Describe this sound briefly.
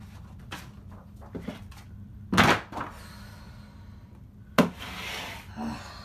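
Spiral-bound sketchbooks being handled and set down on a wooden desk.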